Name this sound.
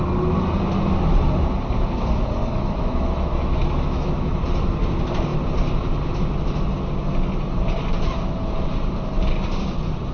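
bus engine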